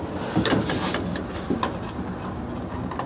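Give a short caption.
A few faint clicks and light taps from a marker being used and handled on a plastic hood bug deflector while drill spots are marked.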